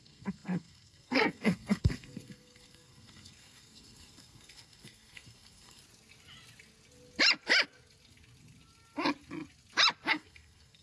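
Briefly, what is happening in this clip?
A dog barking in short clusters of one to three barks, several times over, with quiet gaps between.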